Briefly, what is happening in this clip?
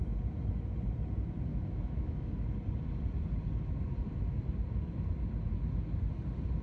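Steady cabin noise of an Airbus A320-200 on approach, heard from inside the cabin: a constant low rumble of engines and airflow with a faint steady hum over it.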